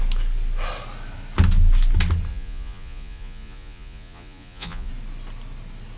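Scattered computer mouse clicks and keyboard taps, with a duller knock about one and a half seconds in, over a low steady hum.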